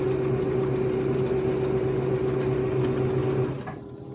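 Electric sewing machine running steadily as it stitches a seam through two layers of quilt fabric, then stopping shortly before the end. A few light clicks follow.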